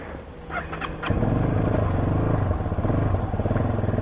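Big Boy TSR 250's carbureted single-cylinder engine running on full choke, quiet at first, then louder with an uneven, wavering note from about a second in. The rider suspects the motor is getting too much choke because it is already warm.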